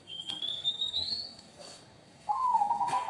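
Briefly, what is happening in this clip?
Zebra dove (perkutut) singing.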